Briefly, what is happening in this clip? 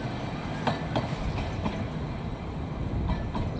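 Single-deck narrow-gauge electric tram pulling away.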